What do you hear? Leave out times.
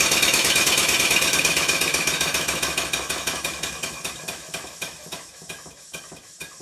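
Stuart 5A model steam engine running on compressed air.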